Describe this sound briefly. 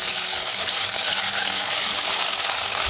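Sliced ivy gourd (kovakkai) sizzling steadily in hot oil in a kadai as the slices are tipped in from a bowl.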